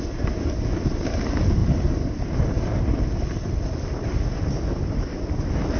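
Wind buffeting the microphone of a camera carried by a moving snowboarder, a steady rumbling rush, with the snowboard sliding and scraping over groomed snow underneath.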